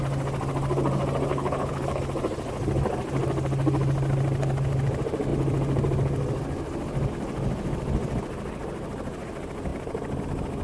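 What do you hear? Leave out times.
Helicopter engine and rotor heard from inside the cabin: a steady drone with a strong low hum.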